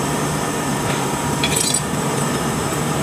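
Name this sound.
scrap metal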